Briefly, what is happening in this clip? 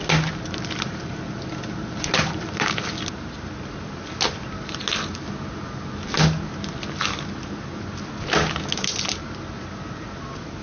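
Thick slime worked by hand, pressed and stretched, giving sharp pops and clicks.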